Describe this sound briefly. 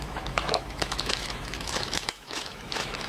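Plastic wrapping crinkling and rustling in quick, irregular bursts as a remote control is handled and unwrapped.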